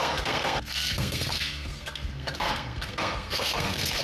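Beyblade Burst tops, Brave Valkyrie and Super Hyperion, launched from a string launcher and spinning in a clear plastic stadium. They clatter against each other and the stadium walls in a rapid run of sharp clicks and knocks.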